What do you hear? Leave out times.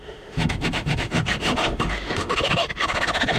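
A short comic voice saying 'uhhh' with a falling pitch opens the clip.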